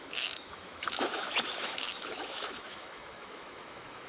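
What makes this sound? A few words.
fishing reel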